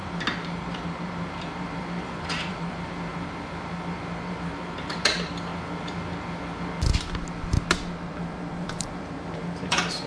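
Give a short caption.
Scattered metal clinks and taps of bolts, washers and nuts being handled and fitted on a steel squat rack's bracket.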